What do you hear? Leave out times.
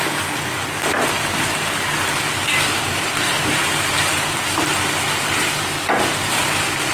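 Chicken and mixed vegetables sizzling as they are stir-fried in a pan. A wooden spatula scrapes through them and knocks against the pan several times.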